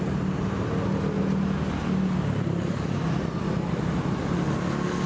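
Steady road traffic, with vehicle engines running close by as a constant low hum.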